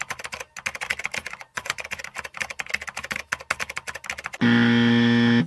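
Fast typing on a computer keyboard, a quick run of key clicks lasting about four and a half seconds. It is followed by a steady buzzing tone of about a second that stops abruptly.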